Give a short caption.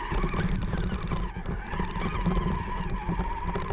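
Traxxas 1/16 Summit RC truck's electric motor and geared drivetrain whining.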